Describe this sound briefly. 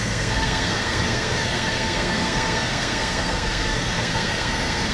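Steady running noise of an intercity train at speed, heard from inside the passenger coach coupled behind a DB Class 101 electric locomotive: an even rumble and hiss of wheels and air. Faint steady tones from the locomotive's Adtranz/ABB Micas-S GTO traction inverter sound over it.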